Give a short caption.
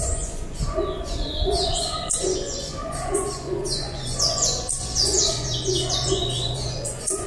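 Small cage birds chirping: many short, sharp, high calls scattered throughout, with a few brief twittering phrases.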